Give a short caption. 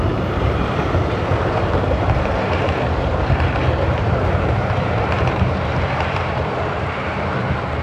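OO gauge model train running past on the layout track.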